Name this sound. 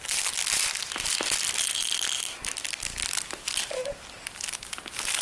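crinkle book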